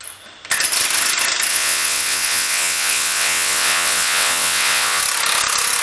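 Cordless DeWalt impact wrench hammering steadily for about six seconds, starting about a second in after a brief blip. It is driving a tensioning bolt through a 1 1/8-inch socket to compress the spring that tensions a mower's rubber track.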